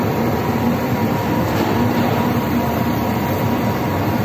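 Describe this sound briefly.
Fabric laser cutting machine running with a steady, loud mechanical drone and a low hum, even throughout.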